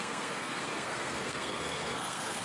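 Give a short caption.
Steady street ambience: road traffic noise with indistinct voices.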